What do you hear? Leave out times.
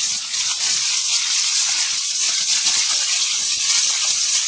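Whole crayfish frying in hot oil in a metal pan, sizzling steadily, stirred with metal tongs.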